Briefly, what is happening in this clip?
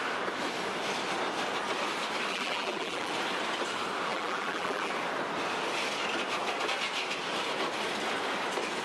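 Freight train of boxcars and covered hoppers rolling slowly past close by: a steady clatter and rumble of steel wheels on the rails.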